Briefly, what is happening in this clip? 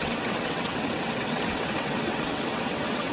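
Water from a large marble fountain splashing steadily, an even, unbroken rush.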